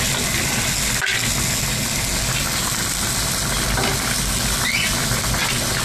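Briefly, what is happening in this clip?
Steady sizzle of seafood paella cooking in its pan on the gas burner, broken by a few sharp clicks of mussel shells knocking against the metal pan as cooked mussels are picked out and dropped in.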